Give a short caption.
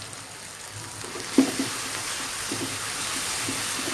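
Spice paste and chopped spring onions sizzling in oil in an aluminium wok, stirred with a spatula that knocks and scrapes on the pan.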